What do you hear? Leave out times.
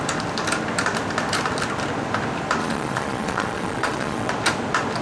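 Screwdriver turning a small bolt into a lock nut on a plastic handle.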